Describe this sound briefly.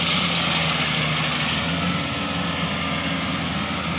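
Mini tracked rice combine harvester's engine running steadily while the machine cuts and threshes standing rice.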